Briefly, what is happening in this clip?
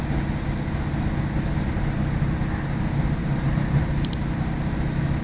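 Class 156 Sprinter diesel multiple unit heard from inside the carriage, its underfloor Cummins diesel engine running with a steady low drone as the train travels along.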